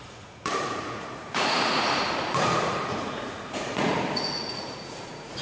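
Badminton rackets striking the shuttlecock in a rally, five sharp hits about a second apart. Each hit rings on in the echo of a large hall. The hit about one and a half seconds in is the loudest.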